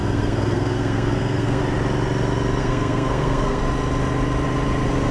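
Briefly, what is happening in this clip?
Royal Enfield Interceptor 650's parallel-twin engine running at a steady cruising speed, its note holding an even pitch.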